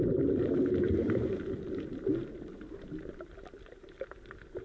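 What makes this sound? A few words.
scuba bubbles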